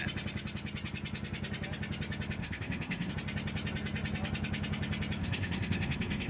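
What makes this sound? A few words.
boat engine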